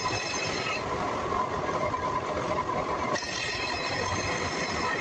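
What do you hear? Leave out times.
Table saw running with a steady whine while a long wooden strip is pushed through the blade.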